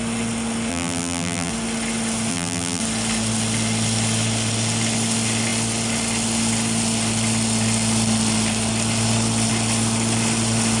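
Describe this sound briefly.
Delmorino Rino ride-on tool carrier with a front flail mower cutting grass a metre to a metre and a half tall: a steady hum at constant pitch over the hiss of the rotor shredding grass. It grows louder as the machine draws closer.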